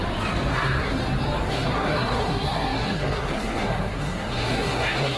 Food Street area, Aircraft flying through, Binaural recordings, Sony PCM D50 + Soundman OKM II